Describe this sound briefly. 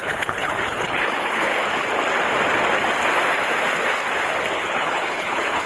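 Steady rushing of sea surf against the rocks and wind on the microphone, with a few faint clicks.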